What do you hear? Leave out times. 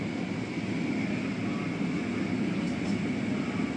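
Automatic car wash heard from inside the car: spinning cloth brushes and water spray scrubbing over the body and windows, a steady muffled washing noise with a faint steady high whine.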